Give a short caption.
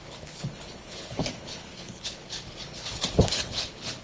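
Dog mouth sounds.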